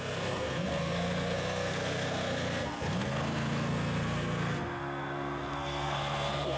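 Detroit diesel engine of a mega truck pulling away under load: its pitch climbs, dips about three seconds in as it shifts gear, climbs again, then settles lower and falls away near the end.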